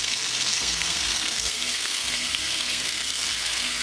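Spice-coated koi fish (climbing perch) frying in hot oil in an aluminium kadai: a steady, dense sizzle with fine crackling.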